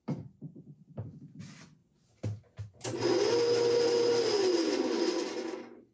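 Shenwai metal lathe: a few clunks as its levers and gears are worked, then, about two and a half seconds in, the spindle starts and runs with a steady mechanical whir for about three seconds before stopping. The owner finds it a lot of noise for this machine and thinks it sounds like a couple of bearings in the gearing are shot.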